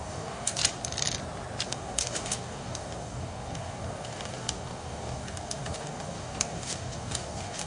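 Light scattered clicks and ticks of a high-pressure hose fitting being threaded onto a pressure washer's spray gun and handled, bunched about a second in and again a little past two seconds, then sparser, over faint steady background noise.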